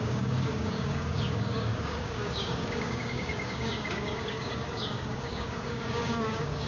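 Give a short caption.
Honeybees buzzing at a hive entrance, many wingbeats blending into a steady hum.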